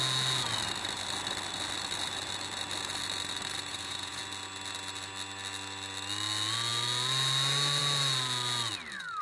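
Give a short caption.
Electric motor and propeller of a Bixler 3 RC plane whining at high throttle.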